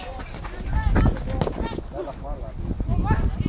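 Players and people at the pitch side shouting during play, over a low rumble of wind on the microphone, with a few sharp knocks, such as the ball being kicked.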